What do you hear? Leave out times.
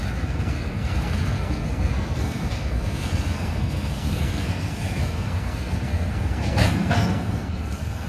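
Union Pacific double-stack intermodal freight train rolling past: a steady rumble of steel wheels on the rails.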